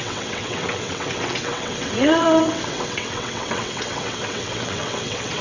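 Pot of yam pepper soup boiling steadily, with faint ticks through the bubbling. About one and a half seconds in, a person gives one short rising hum.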